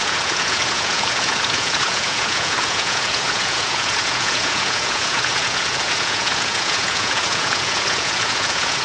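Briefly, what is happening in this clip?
Stream water flowing in a steady, unbroken rush, bright and hissing, with no change in level.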